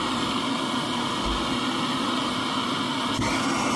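Bernzomatic MAP-Pro torch flame hissing steadily as it heats silver shot in a ceramic crucible. A little over three seconds in, a second hand torch lights with a sharp click, and the combined hiss gets louder and brighter.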